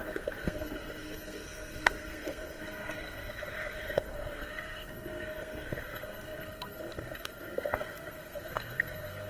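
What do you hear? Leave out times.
Underwater ambience heard through a submerged camera's waterproof housing.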